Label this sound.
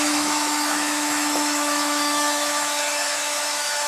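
fan motor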